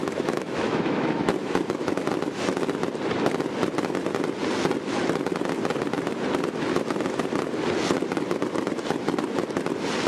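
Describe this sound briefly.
Aerial fireworks display: a continuous, dense barrage of shell bursts and crackling stars.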